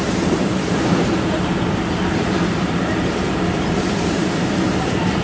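BTH-550 overwrapping machine and BM-500L shrink tunnel line running, with its roller conveyor carrying wrapped gift boxes out. It makes a steady mechanical hum with a low drone and an even hiss.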